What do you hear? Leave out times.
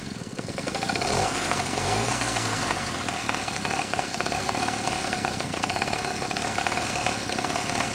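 Small single-cylinder air-cooled engine from a 1942 aircraft auxiliary power unit, running unevenly near idle. It is blipped up in revs and falls back several times.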